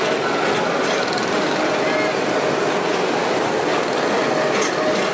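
Tomorrowland Transit Authority PeopleMover train running along its elevated track, heard from on board: a steady rattling rumble.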